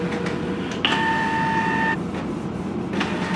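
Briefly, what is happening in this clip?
Canon inkjet printer printing a page, its feed and print-head motors whirring as the sheet comes out onto the tray.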